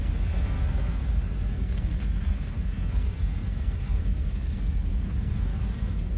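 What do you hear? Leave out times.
A steady, deep rumble of sound-design effects standing for the churning, erupting surface of the Sun.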